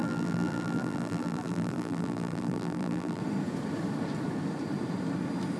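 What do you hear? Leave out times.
Steady cabin drone of an Airbus A330-300 airliner in descent, heard from inside the cabin: engine and airflow noise, low and even.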